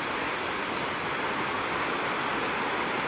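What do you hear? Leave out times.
Steady wash of ocean surf on a beach, a continuous noise with no distinct bird calls.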